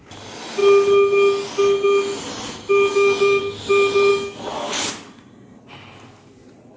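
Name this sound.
ventilator alarm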